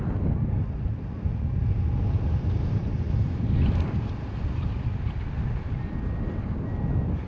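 Airflow buffeting the camera's microphone during paraglider flight: a steady, low-pitched rush of wind noise.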